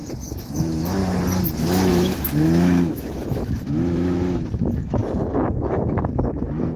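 Ford Ranger prerunner's engine revving in about four surges, each climbing then dropping in pitch, as the truck drives hard along a dirt track, over a steady rumble.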